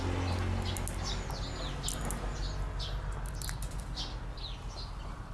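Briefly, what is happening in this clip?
Dry agati seed pods being split and picked apart by hand, giving many small crackles and clicks, with birds chirping around.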